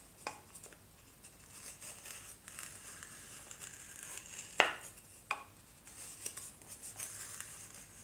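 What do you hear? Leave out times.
Wooden pencil marking gauge being run along the edges of a board to mark a width line: faint scratching of the pencil on the wood, broken by a few sharp knocks as the board and gauge are turned and handled.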